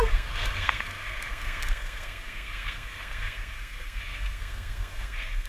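Wind rumbling on an action camera's microphone and tyres hissing over loose gravel as a mountain bike rides fast downhill, with a few small clicks and rattles. A rider's high whoop trails off right at the start.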